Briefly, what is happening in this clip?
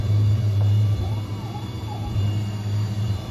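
Grizzly G0704 CNC mill cutting under flood coolant.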